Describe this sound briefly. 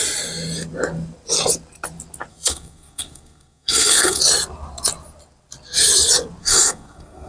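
A person eating boiled chicken close to the microphone.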